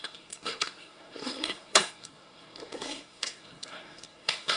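Spoon clinking and scraping against a plate, with light knocks of dishes: a string of short, irregular clinks, the loudest about halfway through.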